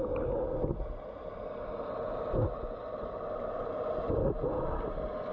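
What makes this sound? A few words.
underwater noise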